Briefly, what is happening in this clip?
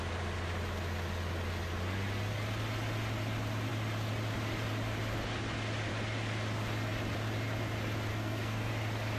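Case IH 7220 tractor's six-cylinder diesel engine running steadily under load while driving a Kuhn Knight slinger manure spreader that is throwing manure.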